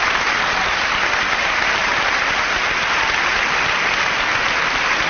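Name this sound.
applause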